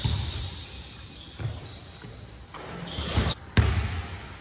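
Basketball bouncing on a hardwood court: several irregular thuds, echoing in a large gym, with a brief high squeak near the start.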